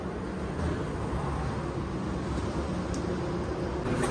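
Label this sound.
traffic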